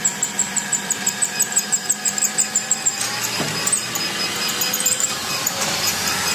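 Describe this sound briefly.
Treadmill running with a toy remote-control car driving on its belt.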